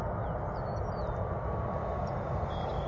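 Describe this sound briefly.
Steady rumble of a taxiing Boeing 767 freighter's jet engines, heard across the airfield.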